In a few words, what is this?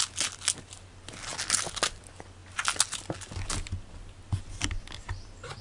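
rustling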